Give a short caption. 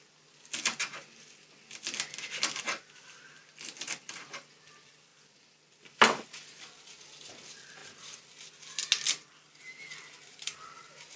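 Kitchen knife chopping mint leaves on a plastic cutting board: irregular clusters of sharp chops.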